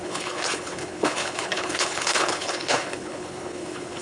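Produce and its packaging being handled and set down on a kitchen counter: about five light, sharp knocks and clicks spread unevenly over four seconds. A faint steady hum runs underneath.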